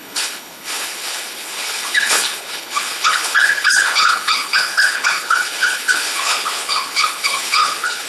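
A poodle whining in a rapid run of short, high-pitched whimpers, two or three a second, starting about two and a half seconds in. Two sharp clicks come before the whining starts.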